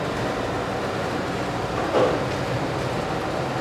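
Steady hiss of room noise, with one faint, brief sound about two seconds in.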